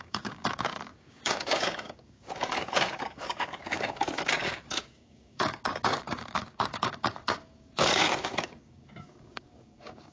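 Quick clicks, taps and rustling scrapes of small plastic toy figures and a ball being handled inside a cardboard box, with a brief louder burst of noise about seven and a half seconds in.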